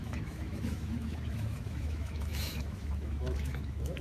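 Low, steady rumble of a car engine idling, with a few faint clicks and a brief hiss about two and a half seconds in.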